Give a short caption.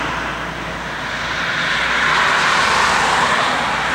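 Road traffic: a minivan driving toward the microphone.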